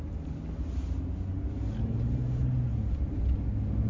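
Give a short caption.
Camper van's engine and road noise heard from inside the cab: a low rumble that grows steadily louder as the van gathers speed.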